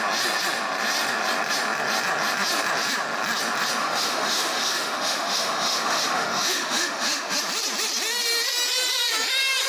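Small high-revving engines of Kyosho V-One nitro RC touring cars running, with a regular pulsing hiss. Near the end, the engine pitch climbs and drops sharply several times as the throttle is worked.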